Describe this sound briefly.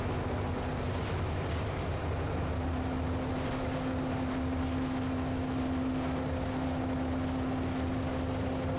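Inside a Scania K320UB bus on the move: its five-cylinder diesel drones with road and tyre noise.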